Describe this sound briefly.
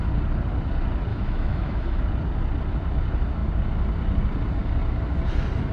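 Steady low outdoor rumble.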